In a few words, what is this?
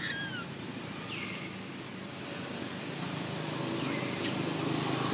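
ambience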